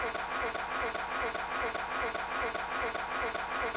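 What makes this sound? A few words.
car engine starter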